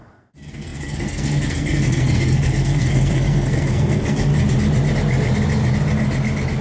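Car engine idling steadily with an even, rapid firing pulse. It fades in about half a second in and begins to fade out near the end.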